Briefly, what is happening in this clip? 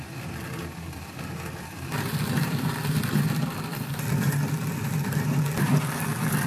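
Hand-turned stone quern grinding rice: a steady low rumble of stone turning on stone.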